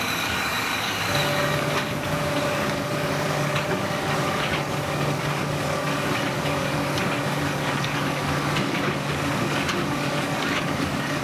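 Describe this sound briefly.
John Deere tractor's diesel engine running steadily while it pulls a Loewen Honey-Loader manure collector that scrapes up dairy manure.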